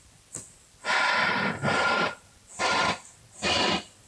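A person's faint breathing: a small click, then a run of short breathy puffs about a second apart.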